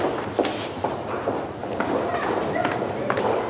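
Footsteps of several people hurrying along a hard floor, with indistinct chatter in the background.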